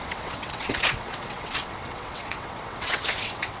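Light footsteps: a handful of soft, scattered clicks and crackles, with a small cluster about three seconds in.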